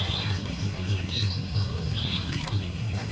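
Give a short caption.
Small birds chirping, many short calls overlapping, over a steady low rumble.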